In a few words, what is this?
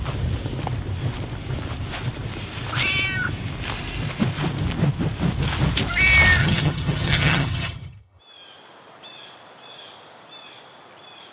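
cat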